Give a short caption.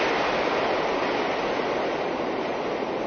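Steady rushing noise of water, fading out slowly.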